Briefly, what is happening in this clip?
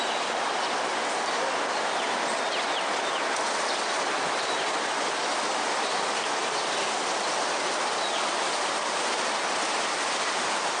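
Steady outdoor background noise, an even rushing hiss with no pauses, with a few faint high chirps scattered through it.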